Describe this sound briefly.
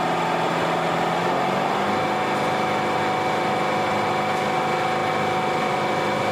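Duramax V8 diesel engine running.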